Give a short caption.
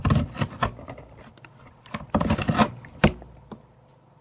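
A cat biting into corrugated cardboard and ripping pieces off with its teeth.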